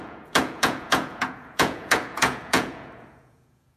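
Hammer blows on a chisel cutting the remains of an old rusted quarter panel off the car body's bottom flange. About nine sharp metallic strikes come in quick succession over the first three seconds, and the last one rings out and fades.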